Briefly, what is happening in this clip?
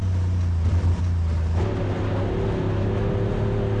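Honda Talon side-by-side's 999 cc parallel-twin engine running loud under way, mostly at a steady pitch.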